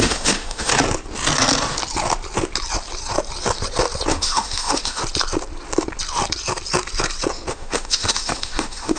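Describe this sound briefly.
Close-miked crunching and chewing of freezer frost ice dusted with buckwheat: a dense, irregular stream of crisp crackly crunches as mouthfuls of frost are bitten and chewed.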